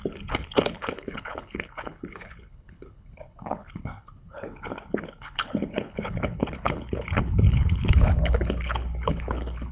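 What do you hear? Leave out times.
Close-up chewing of soft boiled pelmeni dumplings coated in melted butter: a steady run of wet mouth clicks and smacks.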